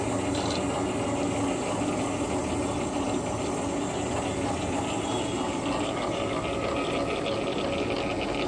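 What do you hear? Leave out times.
Bar thread cutting machine running steadily: motor hum with cutting coolant pouring and splashing over the threading die head.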